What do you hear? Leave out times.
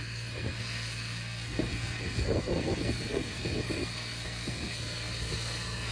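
New Holland tractor's diesel engine running steadily under load as it pulls a cultivator through dry soil, with gusts of wind buffeting the microphone.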